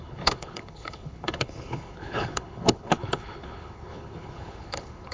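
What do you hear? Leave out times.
Light, scattered clicks and knocks, a dozen or so at irregular intervals, as a composite Langstroth hive lid is handled and seated on the top super.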